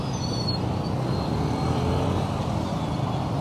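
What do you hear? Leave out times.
Street traffic dominated by boda boda motorcycle taxis passing close, their small engines running in a steady rumble with road noise.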